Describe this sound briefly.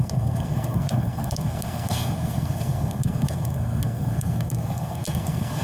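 Campfire of split kindling burning and crackling.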